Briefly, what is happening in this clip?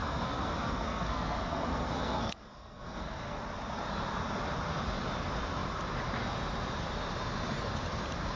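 Steady outdoor background noise with a low rumble and no distinct events.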